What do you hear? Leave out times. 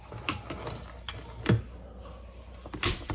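Nutribullet blender on its Extract setting, pureeing chopped celery.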